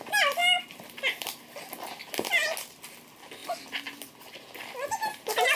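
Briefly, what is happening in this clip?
Young children's voices on and off, with hands scratching and picking at packing tape on a cardboard box and some crinkling.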